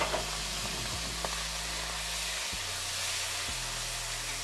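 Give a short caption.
Prawns sizzling steadily as they fry in hot oil in a kadai.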